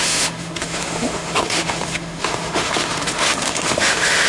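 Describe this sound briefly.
Hands opening a cardboard phone box.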